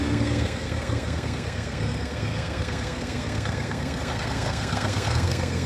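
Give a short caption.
Farm tractor's diesel engine running steadily while the tractor backs up a loaded trailer and raises its hydraulic tipper.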